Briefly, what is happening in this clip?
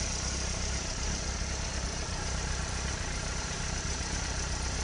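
2001 Yamaha FZ1's inline-four engine idling steadily through a Yoshimura RS-1 aftermarket exhaust, with no revving.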